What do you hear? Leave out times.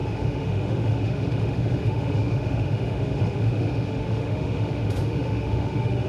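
Steady mechanical hum, unchanging and fairly loud.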